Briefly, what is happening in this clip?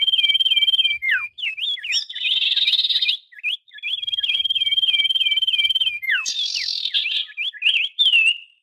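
Common iora calling busily.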